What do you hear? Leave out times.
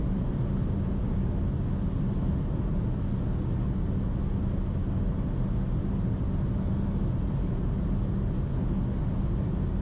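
Inside the cabin of a 2006 BMW 118i: its 2.0-litre four-cylinder petrol engine running steadily at high revs at about 200 km/h, under a constant rush of wind and road noise. It stays level throughout, with no gear change.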